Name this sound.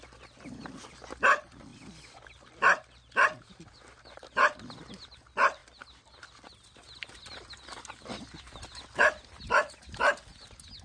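dog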